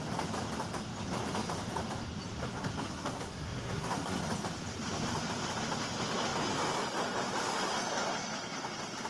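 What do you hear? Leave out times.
Freight train of empty flat wagons rolling past close by: a steady loud rumble with a fast clickety-clack of wheels over the rail joints.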